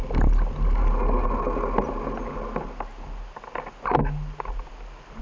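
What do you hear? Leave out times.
Wind rumbling on the microphone of a camera riding along on a bicycle, with scattered sharp clicks and rattles from the bike over the road surface.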